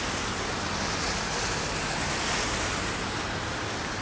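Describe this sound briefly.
Wind buffeting the handheld microphone: a steady rushing noise with a shifting low rumble, over the wash of small waves on the water.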